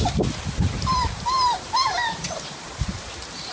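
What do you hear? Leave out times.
Six-week-old beagle puppies whimpering.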